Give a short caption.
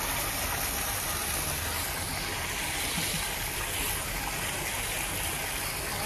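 Waterfall.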